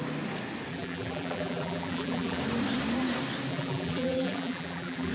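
Street traffic noise with a motor vehicle engine running steadily, swelling a little about two and a half to three and a half seconds in.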